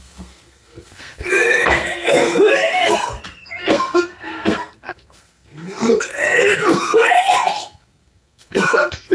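A man retching and dry-heaving in three loud bouts with short silences between, gagging at the stench of a hair clog pulled from a shower drain trap.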